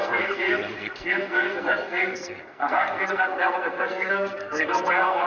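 A man making a speech over a public-address system.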